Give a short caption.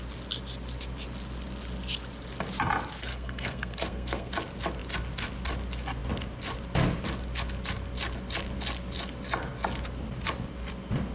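Kitchen knife chopping green vegetables on a wooden cutting board.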